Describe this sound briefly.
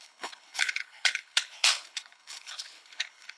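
Hard plastic clicks and taps from a headlamp's battery compartment being closed and latched, coming in several short clusters.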